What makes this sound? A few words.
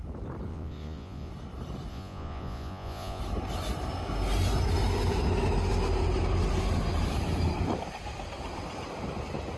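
train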